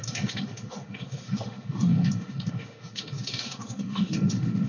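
Close-miked wet chewing of cheesy noodles, with smacking mouth sounds that come in irregular bursts.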